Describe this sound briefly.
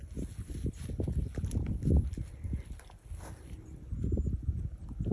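Red smooth-coated puppy chewing and tugging a fabric rope toy on grass: irregular soft thumps and rustles.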